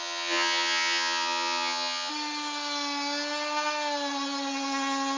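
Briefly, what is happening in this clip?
Dremel Trio rotary tool spinning up and running with a steady high whine as its spiral bit cuts through a weathered wooden board.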